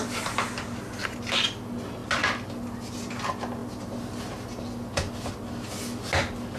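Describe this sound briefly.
Plastic food-storage tubs being handled on a countertop, their lids fitted and pressed down: a series of scattered light clicks and knocks of plastic.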